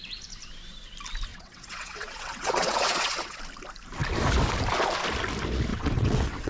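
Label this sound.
fish splashing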